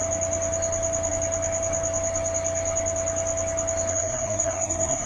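A cricket's continuous high-pitched trill, pulsing rapidly and evenly, over a low steady hum and a constant mid-pitched tone.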